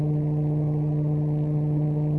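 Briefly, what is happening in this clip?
Steady electrical hum with a row of overtones, unchanging throughout.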